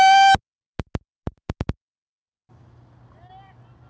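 A loud, drawn-out shout of "cheese" for a photo, held on one high pitch and cut off about half a second in. Then about two seconds of dead silence broken by six sharp clicks, before faint low background noise returns.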